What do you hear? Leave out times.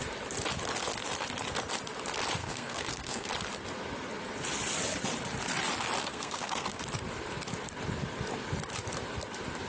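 Plastic food packets crinkling and rustling as they are handled, on and off throughout.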